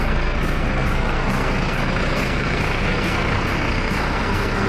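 Engine of a portable fire pump running steadily at speed.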